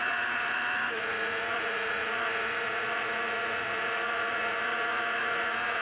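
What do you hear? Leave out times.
Racing motorcycle engine at high revs, heard onboard together with wind rush. It holds a high, steady pitch with quick steps at gear changes.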